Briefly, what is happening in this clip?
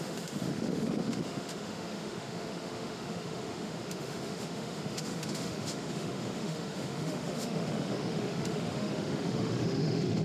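Automatic car wash machinery heard from inside the car's cabin: a steady rushing of water spray and wash equipment over the car.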